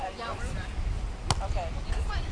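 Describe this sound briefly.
Beach volleyball ball contacts: several sharp slaps of the ball off players' hands and forearms, spread through the rally. Players' shouted calls come in between, over a steady low rumble of wind on the microphone.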